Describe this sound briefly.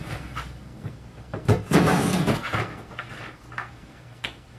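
Large cardboard shipping box being opened by hand.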